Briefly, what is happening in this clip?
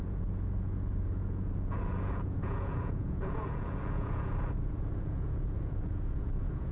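Car engine and tyre noise at highway speed heard inside the cabin through a dashcam microphone: a loud, steady drone.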